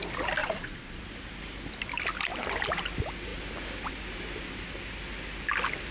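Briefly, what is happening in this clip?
Shallow stream water splashing and dripping in short irregular bursts, with a quiet trickle between them.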